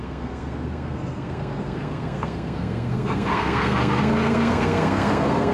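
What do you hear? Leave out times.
Ford F-250 Super Duty pickup's engine pulling as the truck accelerates.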